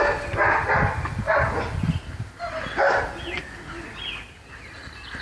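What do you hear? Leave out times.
Young spaniels barking and yipping in play, in quick short bursts.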